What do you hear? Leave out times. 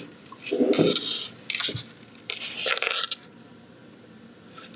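Small objects being rummaged through and handled close by.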